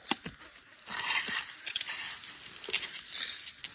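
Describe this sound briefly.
A flat metal blade scraping and prying in dry gravelly soil: grit crunching and small stones clicking in quick, irregular scrapes and taps.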